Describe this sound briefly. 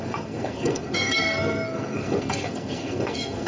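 Steady busy-market din with irregular sharp knocks of butchers' blades on wooden chopping blocks.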